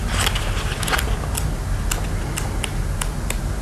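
Pages of a small paper oracle booklet being leafed through by hand: a faint, irregular series of about a dozen soft paper flicks and ticks.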